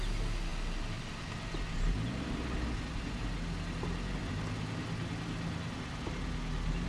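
Maruti Gypsy's engine running at low revs as it moves off gently towing a car on a rope, its pitch shifting slightly as it takes up the strain.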